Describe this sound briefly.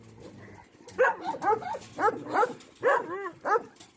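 Dogs barking over and over in runs of short barks.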